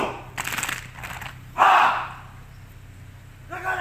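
A large group of men shouting together in a drill chant: one loud unison shout at the start and another about two seconds in, with a quick run of sharp hits between them. Chanting voices start up again near the end.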